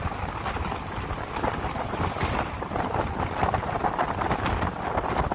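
Wind buffeting the microphone of a rider on a moving electric motorcycle, a gusty rushing noise with low rumble and no engine sound.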